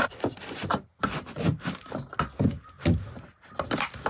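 A jigsaw motor runs steadily and cuts off just after the start. Then come irregular knocks, thunks and scrapes as a plastic access-port fitting is pushed and worked into a tight, freshly cut hole in the van's wall panel.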